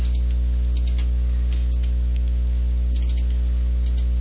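Steady electrical mains hum with a stack of overtones in the recording, and a few faint, scattered computer clicks as the editor is operated.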